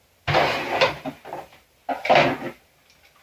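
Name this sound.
toy bins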